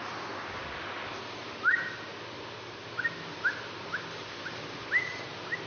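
English bulldog puppies whimpering in a wire crate: a string of short, high, rising whines, about seven or eight over four seconds starting about one and a half seconds in, over a steady background hiss.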